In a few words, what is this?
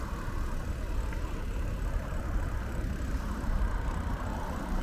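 traffic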